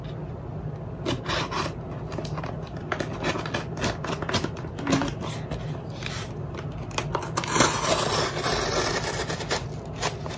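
A box cutter scratching and slitting through the packing tape on a cardboard shipping box: a run of short scrapes, with a longer, rasping stretch of cutting about seven and a half seconds in.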